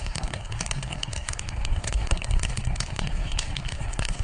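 Firewood burning, crackling with many irregular sharp pops over a low rumble of flames. The loudest pop comes near the end.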